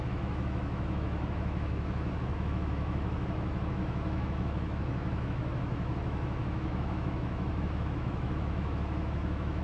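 Porsche 911 Carrera 4's flat-six engine idling steadily.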